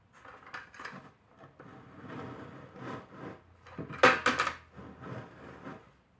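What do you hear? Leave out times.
White 5-gallon plastic bucket being turned by hand in short stages on a concrete step.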